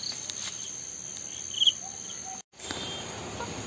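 Steady, faint high-pitched trilling of insects in garden vegetation, with a couple of short high chirps, one at the start and one about one and a half seconds in.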